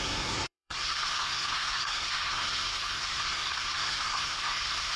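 Purple yam soup coming to the boil inside an Instant Pot Ace Plus heated blender jar: a steady sizzling hiss over a faint low hum from the appliance. A short cut less than a second in breaks off a lower rushing noise.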